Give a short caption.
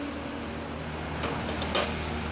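A metal spoon clicking and knocking against a flat iron griddle while a pancake is lifted and turned.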